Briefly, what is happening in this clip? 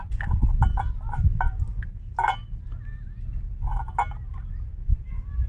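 Small metal parts of an antique brass spirit stove clinking and clicking as they are handled, screwed and set down, in several short clusters over a steady low rumble.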